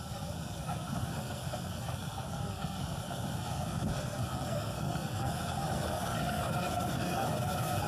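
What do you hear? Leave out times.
A narrow-gauge passenger train drawing into the station and its coaches rolling past.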